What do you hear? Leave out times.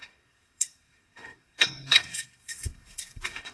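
Irregular metallic clinks and knocks from hand work on a steel staircase with grated metal treads, with a few heavier knocks among them.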